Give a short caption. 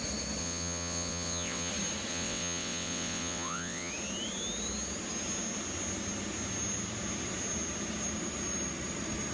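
Twin Lycoming T53 gas turbines of a racing catamaran running, a high whine over a dense rumble.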